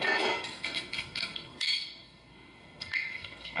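Dishes knocking and clinking as they are handled: a cluster of clatters in the first second and a half, a sharp clink just before two seconds, and another about three seconds in.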